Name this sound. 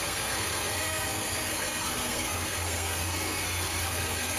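band sawmill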